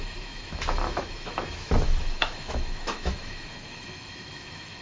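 Propane camp-stove burner hissing steadily under an aluminium coffee pot. A handful of knocks and clinks come between about one and three seconds in, the loudest near two seconds.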